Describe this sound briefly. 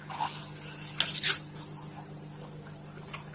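A spoon stirring and scraping chicken, vegetables and coriander leaves in an earthenware clay pot: a few short scrapes and clicks.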